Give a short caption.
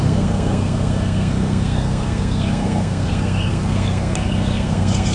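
A steady low engine hum, with birds chirping faintly over it.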